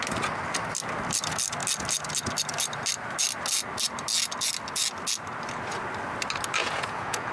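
Car battery cable terminal being worked off its post by hand: a dense run of sharp, irregular metallic clicks and rattles through the middle, and a few more near the end.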